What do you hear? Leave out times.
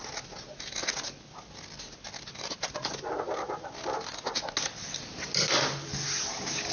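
Scissors snipping through brown paper along a pattern outline, an irregular run of short cuts with paper rustling.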